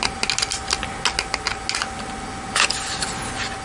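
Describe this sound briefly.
Irregular small clicks and taps in short bunches from a Torx screwdriver tip on grommet mounting screws and from hands handling a 2.5-inch SSD, as the screws are checked for tightness.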